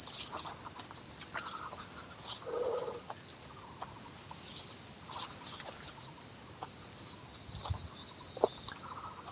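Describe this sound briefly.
A chorus of insects making a steady, high-pitched hiss that grows gradually louder.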